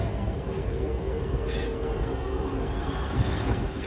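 Low, steady rumble from overlapping film soundtracks, with a faint held tone above it.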